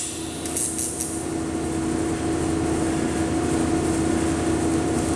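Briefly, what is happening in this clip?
Steady electrical hum of TIG welding equipment running during silicon bronze TIG welding.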